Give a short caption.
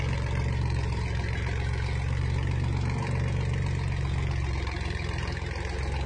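Chevrolet Blazer's engine running at low revs under load as the truck crawls up a wet rock ledge, the revs rising and falling with a few louder pushes.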